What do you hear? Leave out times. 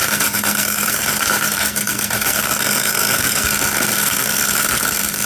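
Wire-feed welder laying a bead on steel, a steady dense crackle and sizzle of the arc.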